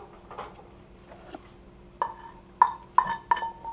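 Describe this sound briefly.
Cooked mushrooms tipped into an omelette pan with a short scraping rustle.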